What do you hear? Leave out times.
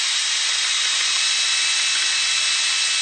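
Car engine and road noise heard from inside the cabin, played back at sixteen times speed, which turns it into a high, steady, multi-toned whine over a hiss.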